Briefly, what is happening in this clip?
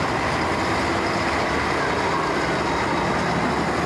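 Engines of heavy military vehicles running steadily as they drive past, with a low hum.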